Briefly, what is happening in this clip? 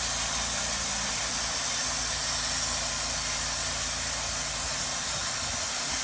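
Portable band sawmill's engine idling.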